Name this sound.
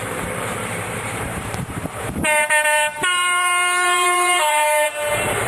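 freight train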